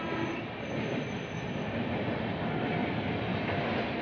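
Passenger train coaches rolling along beside the platform: steady rumble of wheels on the rails with some clickety-clack.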